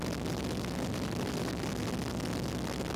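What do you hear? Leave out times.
Loud, steady drone of a vintage open-cockpit biplane's radial engine and propeller in cruising flight, with wind rushing over the open cockpit.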